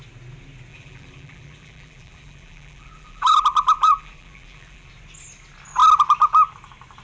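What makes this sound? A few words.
zebra dove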